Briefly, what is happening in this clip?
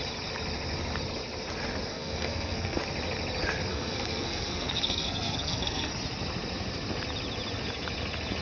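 Footsteps of a person and a leashed dog walking on an asphalt road, with a faint irregular tapping, over a steady background of insects.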